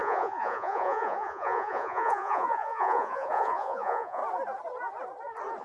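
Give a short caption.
A pack of bear hounds baying at a treed black bear: many dogs barking and bawling at once in overlapping calls, the steady chorus of hounds that have a bear treed.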